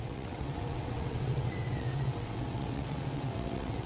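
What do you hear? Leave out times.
Cabin sound of a 2012 Gillig Advantage low-floor transit bus under way through a turn: a steady low engine and road rumble.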